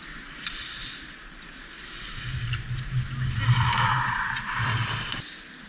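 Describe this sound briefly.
A slalom skier's skis carving and scraping across the snow while passing close by.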